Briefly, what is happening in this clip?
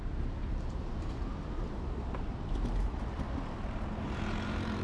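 City street traffic: cars passing over a steady low rumble.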